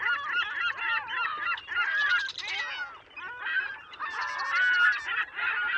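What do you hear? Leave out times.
A large flock of birds calling all at once, many overlapping honking and squawking calls with brief louder flurries.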